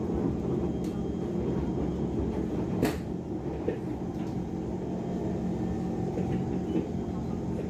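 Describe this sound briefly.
Singapore MRT train heard from inside a moving car: steady running noise with a constant hum and whine.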